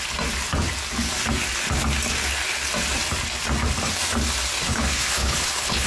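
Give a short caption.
Sundae (Korean blood sausage) and vegetables sizzling over high heat in a frying pan, with a steady hiss.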